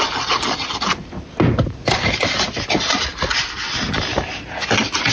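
Cardstock being handled and pressed together by hand, the paper rubbing and rustling, with a sharp tap about a second in and a few lighter ones later.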